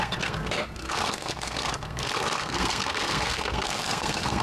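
Plastic courier pouch crinkling and rustling irregularly as it is handled and opened by hand.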